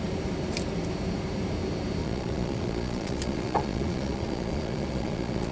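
Steady low background rumble, with a few faint clicks.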